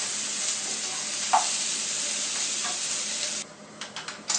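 Chopped capsicum, tomato and onion sizzling in a non-stick frying pan as it is stirred with a spatula, with a sharp clink of the spatula against the pan about one and a half seconds in. The sizzling drops away abruptly near the end, leaving a few clicks and knocks of the spatula.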